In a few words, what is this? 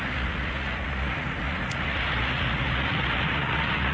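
background noise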